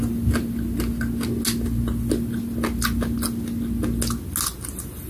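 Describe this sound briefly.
Close-up mouth sounds of a person chewing and crunching fried food, with scattered sharp clicks and smacks.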